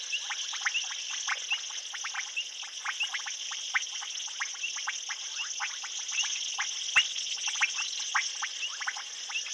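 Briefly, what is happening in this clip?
Chorus of frogs calling at a waterhole at night: many short, clicking calls overlapping in a rapid, irregular stream, over a steady high-pitched insect trill.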